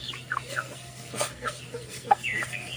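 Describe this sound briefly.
Broiler chickens clucking and chirping in short calls scattered throughout, with a few sharp clicks.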